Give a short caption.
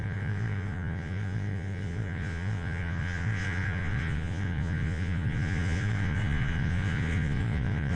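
John Deere 8520 tractor's six-cylinder diesel engine working under load as it pulls a disc cultivator through a field.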